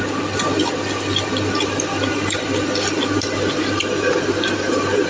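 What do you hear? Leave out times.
Someone eating wonton noodle soup: irregular small wet mouth clicks and smacks of chewing, over a faint steady low hum.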